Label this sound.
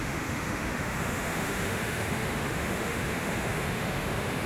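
dam spillway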